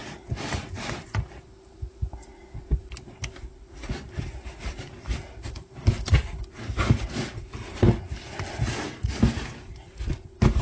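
Metal pastry blender cutting butter into flour in a mixing bowl: irregular dull knocks and scrapes as the blades are pressed down through the flour against the bottom of the bowl, a little louder in the second half.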